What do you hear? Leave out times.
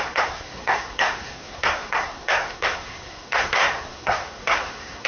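Chalk writing on a chalkboard: quick runs of sharp taps and short scratches as each stroke is made, broken by short pauses between words.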